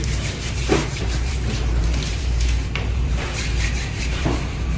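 Hands rubbing against each other, working in hand sanitizer before gloving, over a low steady hum with a couple of light knocks.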